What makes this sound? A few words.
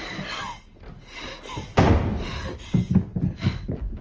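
slam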